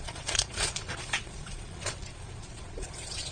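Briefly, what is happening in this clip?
Soft clicks and rustles of kitchen handling over a steady low hum.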